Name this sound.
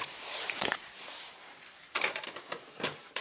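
toy handling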